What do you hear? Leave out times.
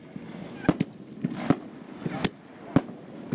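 Aerial bursts of a 5-inch canister fireworks shell: about eighteen sharp bangs at uneven intervals, with swells of rushing noise rising and fading between them.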